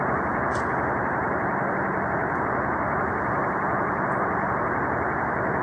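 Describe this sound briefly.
Steady static hiss like an off-station radio, dull with no treble, with a faint low hum under it and a few faint clicks scattered through.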